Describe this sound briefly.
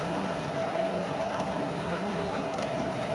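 Ford 5610s tractor's diesel engine running steadily while it pulls a box blade across gravel, with a steady whine over the engine note.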